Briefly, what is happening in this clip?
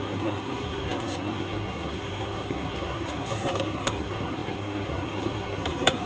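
KiHa 120 diesel railcar's engine idling steadily, heard from inside the carriage while the train stands still.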